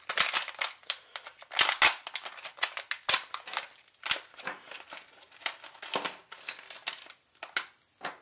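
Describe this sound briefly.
Clear plastic parts bags crinkling and rustling in irregular bursts as they are handled and pulled open.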